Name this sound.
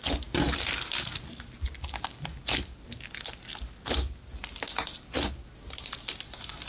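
slime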